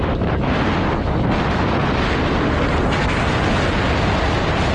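Loud, steady wind rush on the camera microphone as a Yamaha Aerox scooter accelerates at full throttle, with the engine mostly buried under the wind noise.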